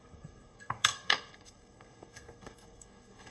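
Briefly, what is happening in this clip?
A few clinks and knocks of a fork and fish fillets against a glass bowl.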